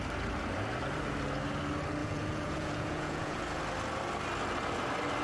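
Engine of a tracked Argo amphibious all-terrain vehicle, revving up about half a second in and then held steady. It is working hard while the vehicle is stuck in deep snow.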